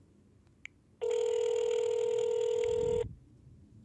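Phone ringback tone over the speakerphone: a single ring of about two seconds, a steady low tone starting a little over a second in. It is the sign that the outgoing call is ringing at the other end and has not yet been answered. A faint click comes just before it.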